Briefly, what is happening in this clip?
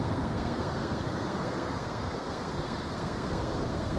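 Steady rushing noise of ocean surf and wind on the microphone.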